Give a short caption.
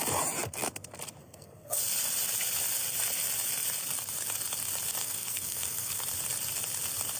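Plant-based kebab strips sizzling in a hot non-stick frying pan on a camping gas stove.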